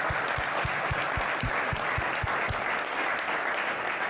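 Audience and panel applauding. One nearby pair of hands claps steadily, about four claps a second, stands out over the rest and stops a little under three seconds in.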